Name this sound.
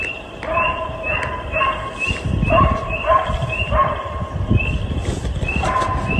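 dog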